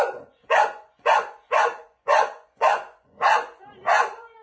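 A dog barking repeatedly, about two sharp barks a second, with a short whine between barks near the end.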